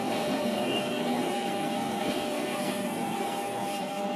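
Steady rolling noise of the 16-car KA Kertajaya passenger train's wheels on the rails as it moves away, an even rushing sound with a faint steady tone in it.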